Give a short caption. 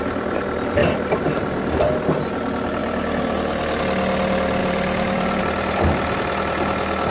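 Caterpillar 262C Series 2 skid steer loader's diesel engine running steadily, with scattered sharp clicks and knocks.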